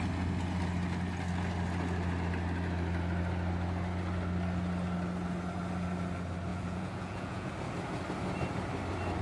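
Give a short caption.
Kubota DC70 rice combine harvester working in the field, its diesel engine giving a steady low hum under a dense wash of machinery noise.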